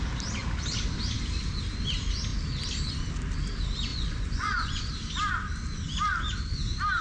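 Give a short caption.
Outdoor birds chirping and calling.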